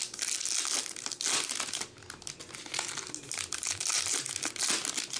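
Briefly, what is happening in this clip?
Foil wrappers of 2021 Panini Select baseball card packs being torn open and crinkled in the hands. The rustling comes in repeated bursts with brief pauses between them.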